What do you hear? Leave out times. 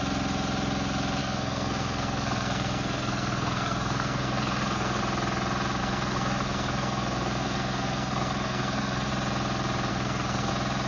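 Small stationary engine running steadily, belt-driving a rice milling machine as rice is fed through it.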